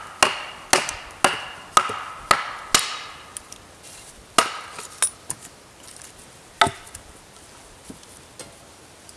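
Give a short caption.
Hatchet chopping into a wooden log.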